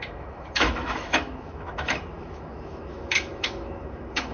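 Metal clicks and knocks from the folding aluminium entrance-step legs of a travel trailer being adjusted by hand: one sharper knock about a second in, then several lighter clicks.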